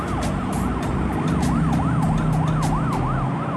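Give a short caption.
An emergency-vehicle siren yelping.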